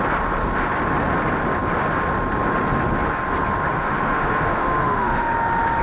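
RC model airplane's motor and propeller heard from a camera on the plane: a steady whine, with wind rushing over the microphone. The pitch of the whine dips slightly about four and a half seconds in.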